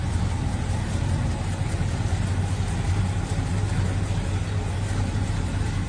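Chevrolet Chevelle SS V8 engine idling steadily with a deep, even tone.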